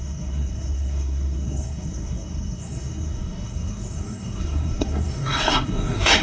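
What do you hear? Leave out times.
A steady high-pitched chirring like crickets throughout.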